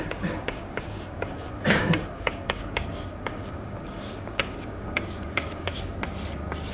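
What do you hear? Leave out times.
Chalk tapping and scratching on a chalkboard as an equation is written out: a faint run of quick clicks with short pauses between strokes.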